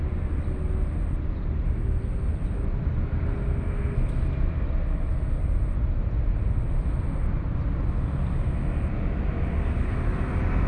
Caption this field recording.
The square outside the station area, The town's environmental sounds, Train traveling through, Binaural recordings, Zoom H4n+ Soundman OKM II